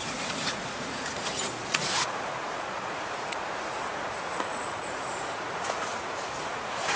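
Green cord being pulled off a tree and coiled around a hand, giving light rustling and a few sharp ticks in the first two seconds, over a steady background hiss.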